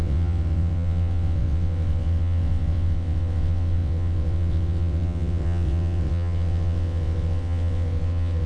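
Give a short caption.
Harley-Davidson Road Glide Ultra's V-twin engine running steadily on the road, a continuous low rumble.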